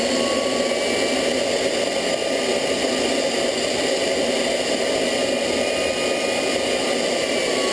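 Homemade turbojet engine built from a turbocharger, running loud and steady: a dense rush of noise with a high whine on top. The whine's pitch begins to fall near the end.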